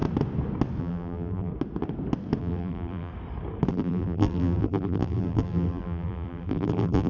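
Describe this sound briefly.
Aerial fireworks display.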